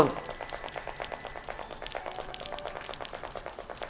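Rapid, fairly even light clicking and rattling as two smartphones are handled and knocked together in the hands, after a man's voice stops just after the start.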